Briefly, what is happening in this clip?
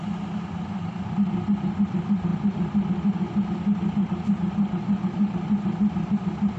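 Diesel railcar engine running while the railcar stands at the platform.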